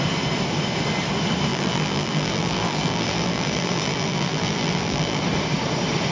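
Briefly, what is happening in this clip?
F/A-18 Hornet jet engines running on a carrier's flight deck, a steady multi-tone high whine over a rushing hiss.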